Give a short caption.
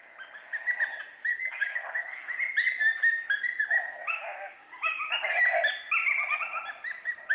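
Coyote vocalizations.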